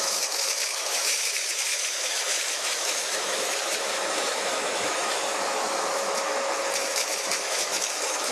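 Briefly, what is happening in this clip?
VITEK VT-1835 bagless cyclone canister vacuum cleaner switched on.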